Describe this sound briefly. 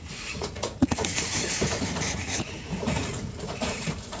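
Newborn ferret kits squeaking faintly as they wriggle in straw bedding, over irregular rustling of the straw.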